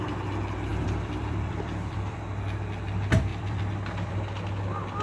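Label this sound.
hum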